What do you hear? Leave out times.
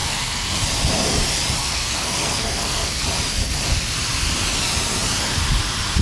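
Gravity-feed paint spray gun hissing steadily as compressed air atomises paint onto motorcycle bodywork. The hiss breaks off for a moment a few times as the trigger is eased.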